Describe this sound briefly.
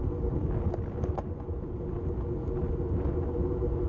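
Steady wind rumble over the microphone of a camera riding on a road bike in motion.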